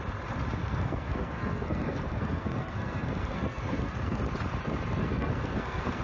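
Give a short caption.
Golf cart running steadily while driving over rough dirt and grass, with its motor's low hum throughout. Bumping and rattling from the cart grows heavier in the later part as it crosses rougher ground.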